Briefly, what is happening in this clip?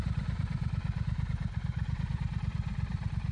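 Triumph Speed Twin 1200's 270-degree-crank parallel-twin engine idling steadily, its exhaust beating in a rapid, even pulse with no revving.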